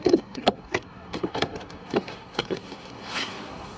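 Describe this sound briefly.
Wind noise on the microphone.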